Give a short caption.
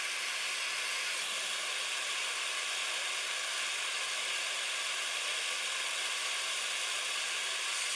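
Steady hiss of a gas flame burning under a wire mesh as it heats a lump of solder.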